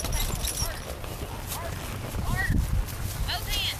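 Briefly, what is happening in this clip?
Horses walking on a dirt trail, hooves clip-clopping.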